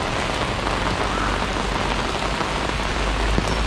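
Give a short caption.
Steady rain falling, with scattered sharp drop ticks.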